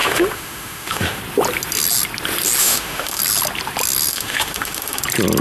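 Hooked mirror carp splashing at the surface as it is drawn over the landing net. There are several bursts of splashing in the middle.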